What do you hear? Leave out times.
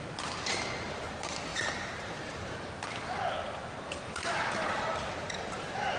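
Badminton rally.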